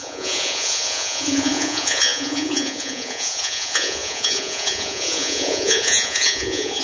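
A metal spoon stirs and scrapes a paste frying in oil in an aluminium kadai, over a steady sizzling hiss. Several sharp clinks follow as a small steel bowl is knocked against the kadai to empty it in.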